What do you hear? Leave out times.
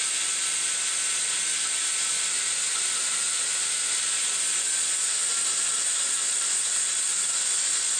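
Die grinder with a carbide cutter running steadily at high speed, cutting metal inside a big-block Chevy cylinder head's exhaust port to grind out the hump in the port wall.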